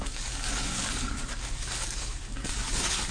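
Plastic bubble wrap crinkling and rustling as a circuit board is unwrapped from it, with the loudest crackle about two and a half seconds in.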